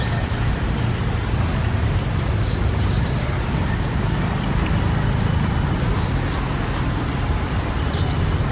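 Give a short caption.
Low steady rumble of an approaching WDP4D diesel locomotive, with birds calling over it in short falling chirps and a few quick trills.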